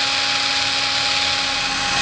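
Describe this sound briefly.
A high-speed rotary tool and a drill press grinding and drilling out the rivet that holds a bronze guard on a rusty steel knife blade.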